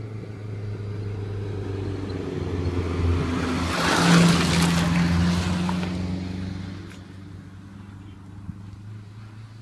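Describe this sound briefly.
Rally cars at speed on a tarmac stage.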